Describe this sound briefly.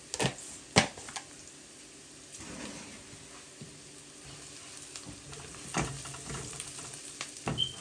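Sliced onions frying in oil in a non-stick wok, a low steady sizzle.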